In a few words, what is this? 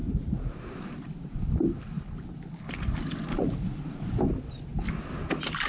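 fish splash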